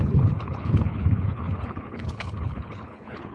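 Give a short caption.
Mountain bike descending dry dirt singletrack: a steady low rumble of tyres rolling over the dirt, with scattered rattles and clicks from the bike over bumps.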